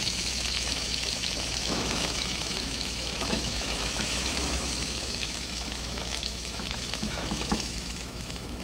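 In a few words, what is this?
frying pan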